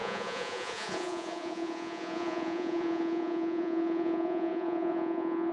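Ferrari 458 GT2 race car's naturally aspirated 4.5-litre V8 running hard on track. The engine note drops in pitch about a second in, then holds one steady, high note.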